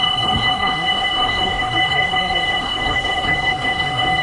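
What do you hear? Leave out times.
Dutch level-crossing warning bell ringing continuously in fast, even strokes while the barriers are down, a sign that a train is approaching.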